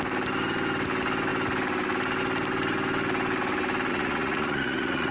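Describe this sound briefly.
An engine runs steadily throughout.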